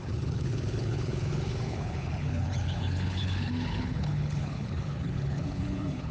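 Motorbike engines running in busy street traffic, a steady low drone.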